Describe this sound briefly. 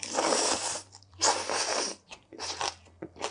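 Close-miked eating: chewing and crunching of oven-roasted chicken wings and shredded green onion.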